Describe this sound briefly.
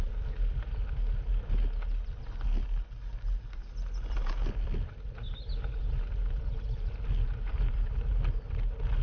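Bicycle riding on a gravel track: heavy wind rumble on the microphone, with tyres crunching over gravel and scattered clicks and rattles.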